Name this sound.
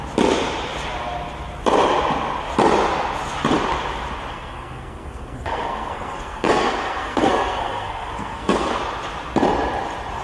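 tennis ball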